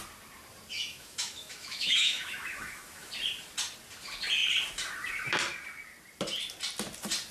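Scattered clicks and knocks of kitchen utensils being handled, with faint high chirp-like sounds in between.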